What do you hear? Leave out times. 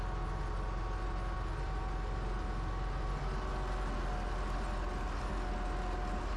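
Universal 650 tractor's diesel engine running steadily under load while pulling a plough, with a steady high whine over the low engine drone.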